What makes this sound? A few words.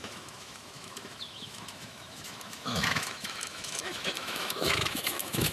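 horse hooves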